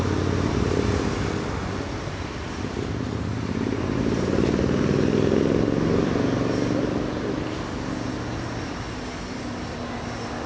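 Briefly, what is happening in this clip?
A Bombardier Flexity Swift tram pulls away and runs off into the distance, its motor and wheel hum fading.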